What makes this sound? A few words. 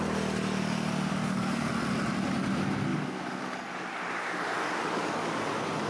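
traffic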